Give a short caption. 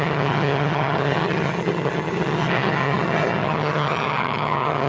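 Several unlimited banger racing cars' engines revving at once in a pile-up, many engine notes rising and falling over one another.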